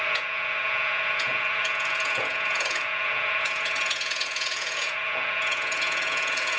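Wood lathe turning a wooden blank while a hand-held turning tool cuts it: a steady hissing scrape of the tool on the spinning wood, with a few sharp clicks.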